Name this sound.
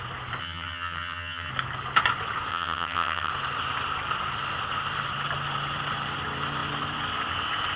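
sizzling meat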